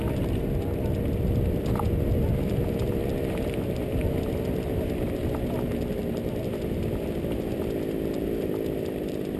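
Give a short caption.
Mountain bike rolling downhill on a dirt road: a steady rumble of tyres and frame vibration with wind on the mounted camera's microphone. A humming tone drifts slowly up and down in pitch, and a few light knocks come from bumps in the track.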